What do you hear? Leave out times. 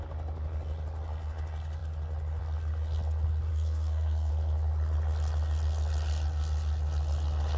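Small helicopter flying low.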